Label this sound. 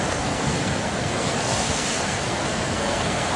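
ocean surf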